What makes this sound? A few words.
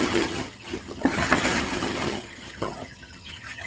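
packing material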